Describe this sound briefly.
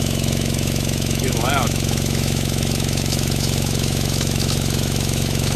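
Small gasoline engine of a gold-prospecting suction dredge running at a steady speed and driving its pump, with water splashing out of the sluice box.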